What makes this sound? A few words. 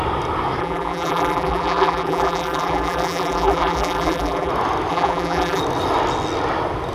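engine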